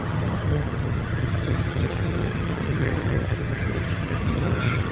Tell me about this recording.
moto three qualifying two ... wellington straight ... dpa 4060s to MixPre3 ...